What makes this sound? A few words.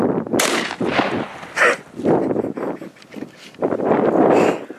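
rifle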